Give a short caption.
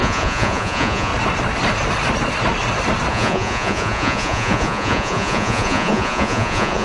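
Close-up rolling noise of steam locomotive D&RGW 491's steel driving wheels running on the rail, a steady, loud rumble of steel on steel heard right at the wheel.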